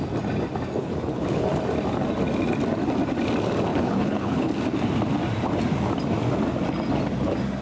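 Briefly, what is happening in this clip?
A Blackpool single-deck tram running past on its rails.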